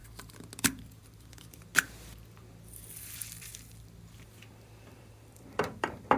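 Small egg-shaped plastic lip-balm pots being handled: a few sharp plastic clicks and taps, with a soft hiss about two and a half seconds in and two more taps near the end.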